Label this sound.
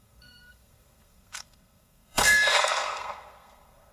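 pistol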